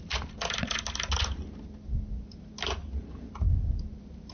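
Computer keyboard keystrokes and clicks: a quick run of keys about half a second to one and a half seconds in, then single clicks near three seconds and again near the end.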